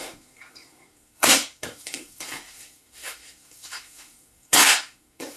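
Cold Steel fixed-blade knife chopping through a foam pool noodle to test the freshly sharpened edge: two sharp knocks about three seconds apart, with smaller clicks and rustles between.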